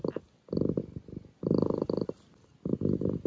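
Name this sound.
cat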